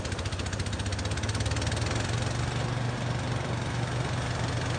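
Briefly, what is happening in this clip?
Engine-driven portable rice thresher running steadily as rice stalks are fed into it, a low engine hum under a dense rushing noise.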